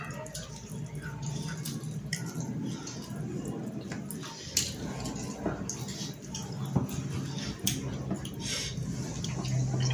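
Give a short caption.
Eating rice by hand: fingers squishing and mixing rice on a steel plate, with chewing and lip smacks making a run of small wet clicks.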